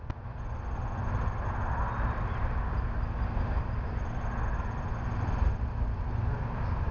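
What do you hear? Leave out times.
Steady low outdoor rumble, with a few short chirps that rise and fall in pitch scattered through it and patches of faint high hiss.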